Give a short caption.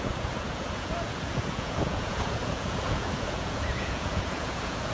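Heavy ocean surf breaking and washing in white water, with strong wind buffeting the microphone in gusts.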